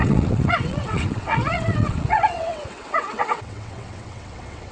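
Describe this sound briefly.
Pit bull whining and yelping in short high-pitched cries over low rumbling noise, eager to get at the fish.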